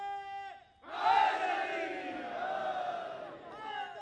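A single voice holds one long steady note that cuts off just before a second in. After a brief pause, a large crowd shouts a slogan together, loudest at its start and then carrying on as a dense mass of many voices.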